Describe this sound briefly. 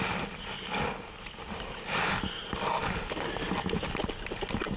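Irregular knocks and taps on a plastic fishing kayak and its gear, over wind and water noise.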